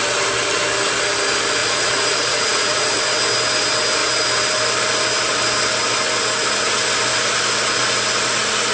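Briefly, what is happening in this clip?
An old countertop blender, about 30 years old, switches on and runs steadily, blending a thick mixture of eggs, cheese, cottage cheese and yogurt.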